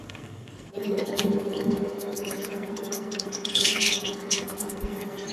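Close-miked mouth sounds of someone eating: wet chewing with small smacks and clicks and a brief crackly patch near the middle. A low steady hum comes in about half a second in.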